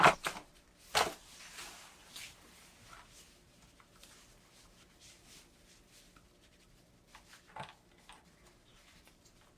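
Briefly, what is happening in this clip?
Kitchen knife slicing and dicing a raw salmon fillet on a wooden cutting board.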